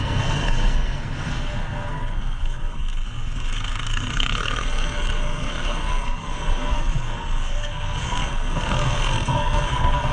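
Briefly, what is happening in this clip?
Dirt bike engine revving up and down as the rider accelerates and brakes along a dirt track, with wind rumble on the bike-mounted microphone.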